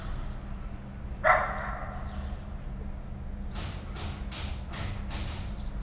Mladinska, Maribor, Slovenia - typing last textual fragment
rewriting 18 textual fragments, written at Karl Liebknecht Straße 11, Berlin, part of ”Sitting by the window, on a white chair. Karl Liebknecht Straße 11, Berlin”
window, typewriter, cafetera, birds, yard ambiance
Vzhodna Slovenija, Slovenija, 5 June 2013